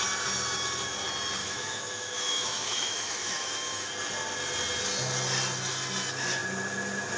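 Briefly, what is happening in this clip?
Power tool running continuously on wood, a steady noise with whining tones that shift in pitch.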